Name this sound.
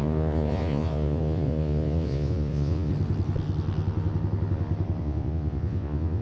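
motorcycle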